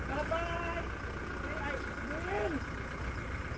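A car engine idling steadily, its low hum running under faint voices.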